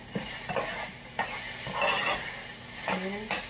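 A spoon stirring rice as it toasts in hot oil in a pan: a steady sizzle with scraping and a few sharp clicks of the spoon against the pan, the loudest near the end.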